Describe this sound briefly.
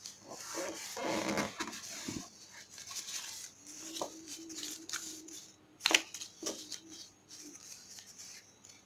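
Glossy origami paper being folded and creased by hand: irregular crinkling and rustling, with sharp crackles as the creases are pressed down.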